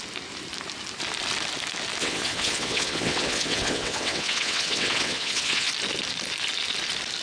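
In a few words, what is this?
frying food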